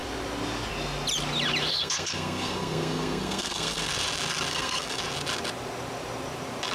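Pet budgerigar making beatbox-like mouth sounds it has picked up from people: a few sharp clicks and short falling chirps, then a scratchy high chatter, then another quick run of clicks near the end.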